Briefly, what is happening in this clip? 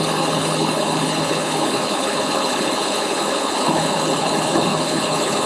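DC TIG welding arc laying a fillet bead on carbon steel, powered by a Vector Welding TW230 inverter TIG welder: a steady, even hiss.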